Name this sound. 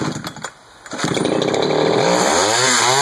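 chainsaw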